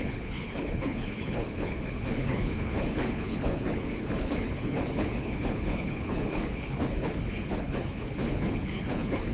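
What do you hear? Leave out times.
Moscow Metro 81-765/766/767 train accelerating out of the station, its wheels clattering over the rail joints under a steady high whine from the traction drive. The train grows loud.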